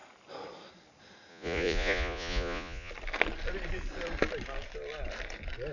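Mountain bikes rolling on a gravel track, starting abruptly a little under one and a half seconds in: scattered crunching clicks from the tyres, with a constant low rumble and riders' voices talking.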